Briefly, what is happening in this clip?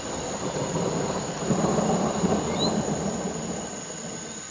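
Steady high chirring of rainforest insects, with a few short chirps.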